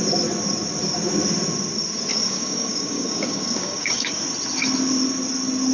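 Steady high-pitched insect chorus, with a few small clicks and a brief clatter about three and a half seconds in as the pot on the wood stove is handled. A low hum joins about four and a half seconds in.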